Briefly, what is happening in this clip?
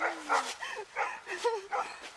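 Labrador barking excitedly in a quick string of short barks that rise and fall in pitch.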